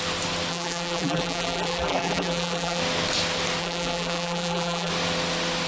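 A few short knocks and clicks from hands handling trading cards and a plastic card case on a desk, the loudest about two seconds in, over a steady low hum.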